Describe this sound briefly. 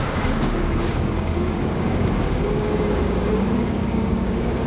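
Bus 37026 heard from inside the saloon while under way.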